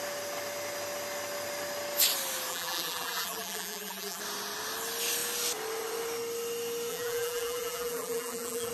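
Hoover Pure Power 1500 W bagged upright vacuum cleaner running, a steady motor whine. About two and a half seconds in there is a click and the motor's pitch sags, then steps back up about five and a half seconds in and holds steady.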